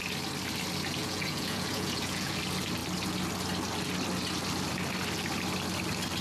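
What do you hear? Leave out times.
Battered chicken pieces deep-frying in hot oil in a wok: a steady sizzle over a low hum.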